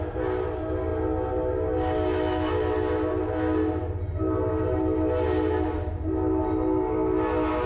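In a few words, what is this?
train horn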